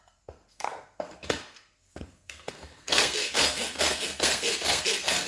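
A few knocks as the lid goes onto a manual pull-cord food chopper. About halfway through, a loud, rhythmic whirring starts, about five strokes a second, as the cord is pulled again and again and the blades grind shortbread biscuits into crumbs.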